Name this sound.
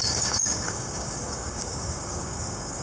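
disc golf chains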